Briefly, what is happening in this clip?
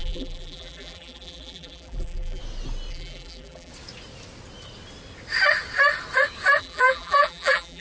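A mature wild turkey tom gobbling.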